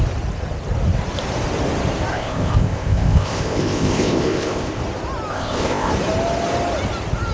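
Small waves breaking and washing up the sand at the shoreline, with wind buffeting the microphone.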